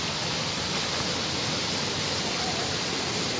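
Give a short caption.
Small waterfall pouring over a rock ledge into a pool: a steady, even rush of falling water.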